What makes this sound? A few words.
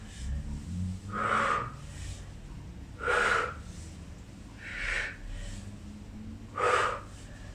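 breathing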